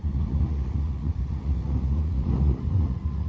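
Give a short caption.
Beehive Geyser erupting: a steady rushing jet of water and steam from its cone, mixed with a heavy low rumble of wind on the microphone.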